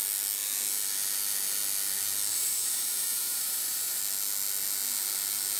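Tattoo machine running steadily against skin, heard as an even high-pitched hiss with no clear buzz or rhythm.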